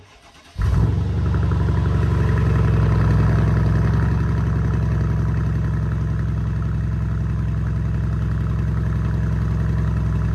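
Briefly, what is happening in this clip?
Mercedes-Benz SL550 (R231) twin-turbo V8 cold-starting with its aftermarket exhaust cutout valves closed, as the owner believes.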